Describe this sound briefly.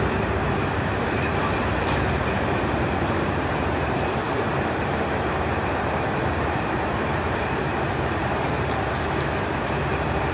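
Diesel railcar of the KiHa 40 series idling at a station platform: a steady engine rumble with a faint constant hum.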